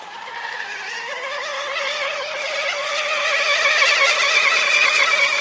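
Radio-controlled racing boat running flat out, its motor a high-pitched, wavering buzz that grows louder as the boat comes closer, then drops in pitch and falls away sharply just before the end.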